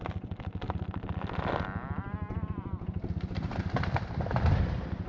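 Husqvarna 460 two-stroke chainsaw idling with a rapid, even putter.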